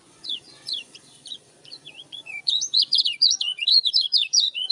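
Kecial kuning, a yellow white-eye, singing: a few scattered short chirps, then, about two and a half seconds in, a rapid, loud run of quick sweeping whistled notes.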